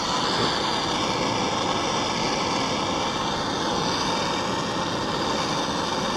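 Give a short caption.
Handheld gas torch burning with a steady hiss, its flame held on the metal sleeve of an old subframe cradle bushing to heat the bushing until it smokes and loosens.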